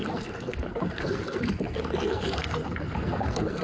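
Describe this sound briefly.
Kayak paddling on calm water: paddle blades dipping and pulling, water dripping and trickling off them, with small irregular splashes and light knocks.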